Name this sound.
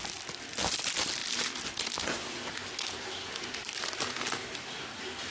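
bubble wrap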